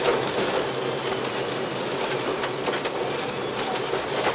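Subaru Impreza rally car at speed on a gravel forest stage, heard from inside the cabin: the flat-four engine running hard under load beneath a constant rush of tyres on gravel, with stones clicking against the underbody.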